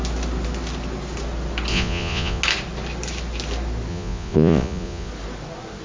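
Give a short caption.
Lemon-lime soda poured from a plastic bottle into a glass of ice, fizzing and hissing and fading out.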